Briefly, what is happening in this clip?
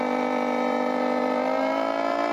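3D-printed miniature Federal Signal Thunderbolt 1003 siren sounding as the blower feeding it is switched on.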